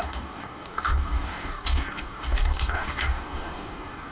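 Typing on a computer keyboard: a handful of irregular keystrokes, some landing with a dull knock.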